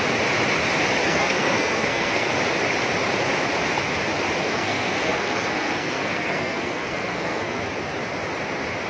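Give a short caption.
A fast, muddy river rushing through rapids.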